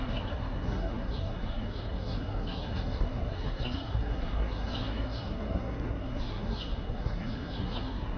Buen Pastor square
Captation ZOOM H6
Euskadi, España, 26 May 2022, 17:00